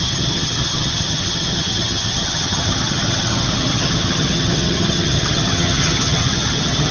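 Steady outdoor background noise: a constant high hiss with a low rumble that swells in the second half, broken off abruptly near the end.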